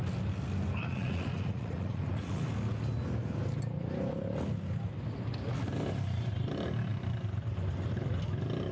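A steady low engine rumble, with light scrapes of a metal spoon in a small soup cup.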